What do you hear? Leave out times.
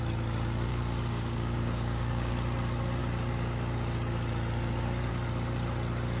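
Farmall H tractor's four-cylinder engine running steadily under load while pulling a disk harrow.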